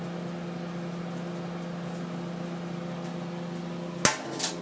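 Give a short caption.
Inverter microwave oven running with a steady hum, broken by sharp pops.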